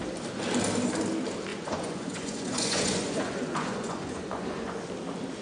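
Crinkling of cellophane bouquet wrapping and handling noise picked up by a handheld microphone, with two louder crackling bursts about a half and two and a half seconds in, over faint low voices.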